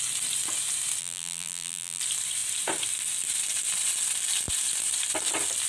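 Chopped garlic and ginger sizzling in hot oil in a frying pan: a steady high hiss with a few sharp ticks.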